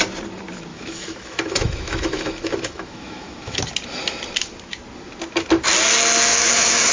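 Scattered clicks and knocks from case parts being handled, then about six seconds in an electric screwdriver runs steadily on a screw in the computer's expansion-interface case for about two and a half seconds and stops abruptly.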